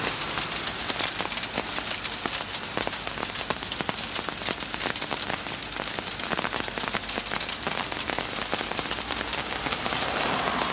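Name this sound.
rain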